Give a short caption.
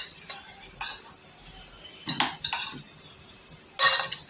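A spoon clinking and scraping against bowls while ground almonds are scooped out and measured: about a dozen sharp, briefly ringing clinks at irregular intervals.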